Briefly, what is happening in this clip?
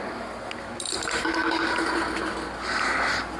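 Metal hand tools clicking and clinking at irregular intervals during work on a car engine's belt-driven accessories, over a steady low hum.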